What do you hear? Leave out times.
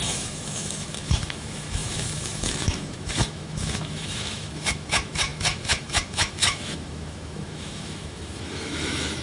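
Close-up scratching and scraping at dandruff-flaked scalp skin to lift the flakes, in short high-pitched strokes with a few sharp clicks.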